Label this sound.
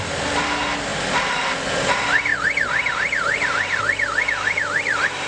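dumper alarm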